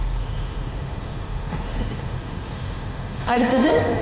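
Steady high-pitched background drone over a low rumble, with a brief voice-like sound rising near the end.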